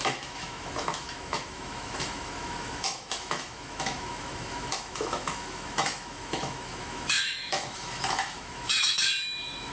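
A utensil knocking and scraping inside a plastic container to get out sticky honey sauce, with irregular taps throughout. Twice near the end it strikes the stainless steel mixing bowl, which rings briefly.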